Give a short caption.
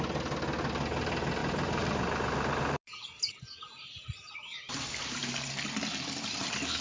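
Small motor of a miniature toy tractor running with a steady hum.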